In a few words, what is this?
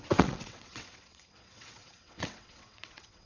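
parcel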